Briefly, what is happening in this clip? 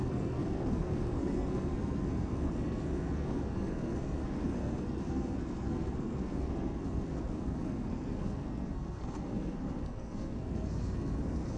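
Engine and road noise inside the cabin of a turbocharged car driving at highway speed.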